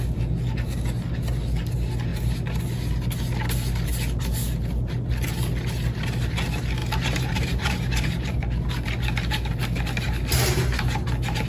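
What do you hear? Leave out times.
Small kitchen handling sounds on a countertop: faint rustling and liquid noises over a steady low hum.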